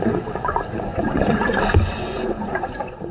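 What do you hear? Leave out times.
Scuba diver breathing through a regulator underwater.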